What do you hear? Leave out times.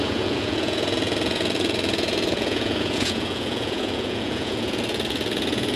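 Steady noise of slow, dense motorcycle and car traffic heard from a motorcycle in the jam: many small engines running together with road noise.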